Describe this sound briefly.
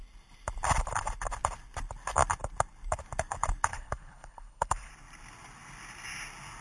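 Paraglider launch and flight heard on a helmet camera's microphone.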